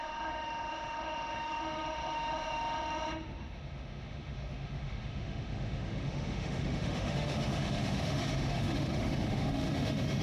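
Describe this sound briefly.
Twin ALCO diesel locomotives of an Indian Railways express sound their horn: one blast, a short break.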